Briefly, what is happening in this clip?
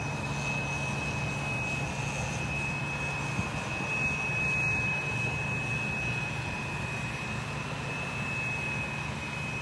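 New Holland Clayson combine harvester running while harvesting rice.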